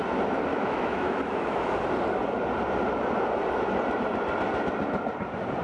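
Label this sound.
steam train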